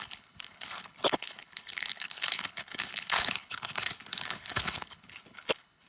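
Foil-lined trading card pack wrapper being torn open and crinkled by hand, a run of sharp rips and crackles that dies away about five and a half seconds in.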